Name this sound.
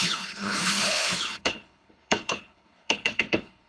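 mallet and chisel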